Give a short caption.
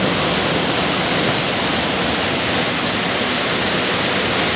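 John Deere 9500 combine harvesting corn, its corn head pulling stalks through the row units: a loud, steady rush of machine and crop noise with a faint hum underneath.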